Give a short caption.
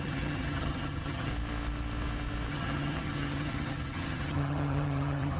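Rotax 503 two-stroke engine and propeller of a Challenger 2 ultralight running steadily at taxi power.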